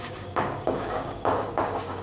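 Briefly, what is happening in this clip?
Chalk writing on a chalkboard: a faint scratchy rubbing broken by four sharp taps as the chalk strikes the board.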